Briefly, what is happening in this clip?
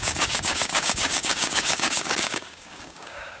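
Wooden hand-drill spindle spun between the palms, grinding in the notch of a hearth board to raise a coal.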